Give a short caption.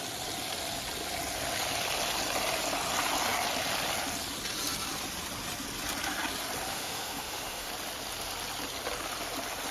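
Steady rush of running water from a small pump-fed recirculating gold sluice, with sloshing as wet gravel is scooped out of a bucket of muddy water.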